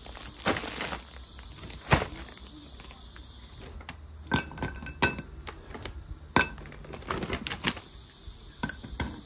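Frozen peeled shrimp dropped by hand into a Pyrex glass measuring cup: a string of irregular sharp clinks and taps against the glass, over a faint steady hiss.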